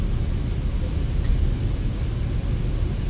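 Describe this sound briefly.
Steady low rumble inside the passenger cabin of an Irizar i6S Efficient coach cruising at motorway speed: engine, tyre and road noise.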